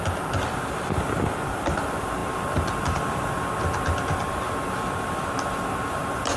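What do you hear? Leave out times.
Typing on a computer keyboard: scattered light key clicks.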